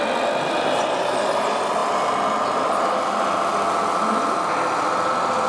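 Radio-controlled scale Mercedes-Benz Arocs tipper truck driving, with a steady engine-like running sound and a whine that rises slightly in pitch during the first few seconds.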